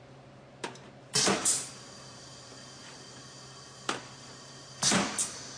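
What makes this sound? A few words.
filling machine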